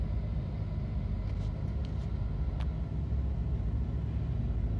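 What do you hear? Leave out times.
MCI D4505 motorcoach's diesel engine and road noise heard from inside the passenger cabin as the coach drives through town: a steady low drone with small shifts in pitch as it pulls away.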